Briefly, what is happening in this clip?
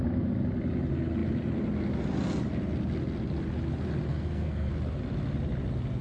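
Ford Mustang exhaust rumbling at low speed, a steady deep drone.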